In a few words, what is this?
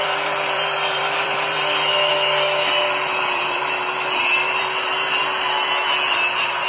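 angle grinder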